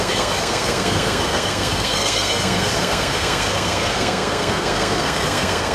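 Steady machinery noise of a bottling-line palletiser and roller conveyors running: a continuous rumble with a low hum and faint high whining tones.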